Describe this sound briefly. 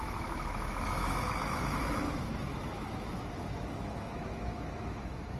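Vehicles running, with a steady rumble and noise.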